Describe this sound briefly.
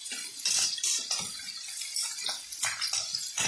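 Wooden spoon turning a steel pot of crayfish and mussels: the hard shells clatter irregularly against each other and the metal, with wet sloshing.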